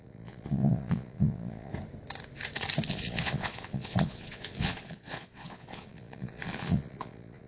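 Foil Pokémon booster pack being torn open and crinkled by hand: a run of crackling from about two and a half seconds in until shortly before the end, after a few soft handling knocks.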